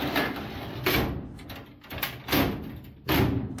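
Drawers of an old steel file cabinet sliding on their metal runners, one pushed shut and another pulled open, with a loud rumble and several sharp metal clunks and knocks.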